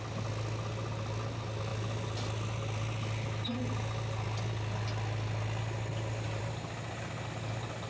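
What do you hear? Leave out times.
Swaraj 744 FE tractor's three-cylinder diesel engine running with a steady low drone as it pulls a fully loaded trolley of mud.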